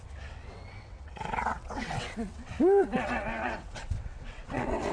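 Dog growling in short bouts while tugging hard on a rope toy, with one short, loud rising-and-falling whine about three seconds in.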